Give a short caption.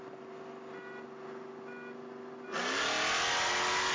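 Two LS V8 sports cars, a C5 Corvette Z06 and a nitrous-fed Pontiac Trans Am WS6, cruising steadily at about 40 mph.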